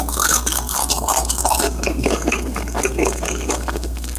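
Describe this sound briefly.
Close-miked, loud chewing of crusty pizza crust: dense, irregular crunching and wet mouth sounds with no talking.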